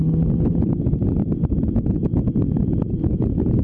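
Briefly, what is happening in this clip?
Motorcycle engine accelerating.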